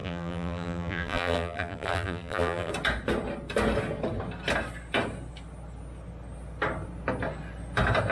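Cordless impact tool run in a string of short trigger bursts on a bolt under the gas tank of a 1979 Jeep Cherokee, with a pause of about a second and a half before a few more bursts near the end. A steady low hum runs underneath.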